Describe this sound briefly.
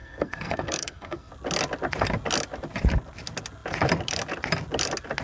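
Hand ratchet wrench with an extension and socket clicking in short runs as it is swung back and forth, loosening the bolt of a seatbelt's upper anchor.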